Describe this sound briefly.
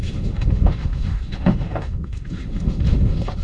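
Water poured from a plastic jerrycan over plates being washed by hand, with short clinks and knocks of the dishes. Wind rumbles on the microphone.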